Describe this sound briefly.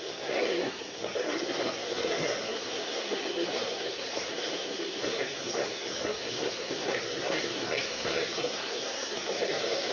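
Electric hand mixer running continuously, its beaters whirring through cake batter in a plastic jug: a loud, steady motor whine with a high tone.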